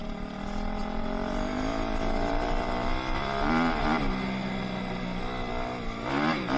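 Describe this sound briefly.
Enduro motorcycle engine running and revving, its pitch rising and falling with the throttle.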